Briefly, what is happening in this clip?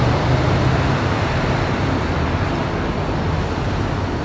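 Road traffic: the low engine hum of a heavy-haul trailer truck carrying a railcar fades as it pulls away.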